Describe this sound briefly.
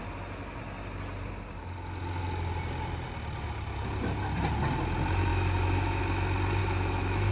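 Diesel engine of heavy earthmoving machinery running steadily near idle, with a low steady hum.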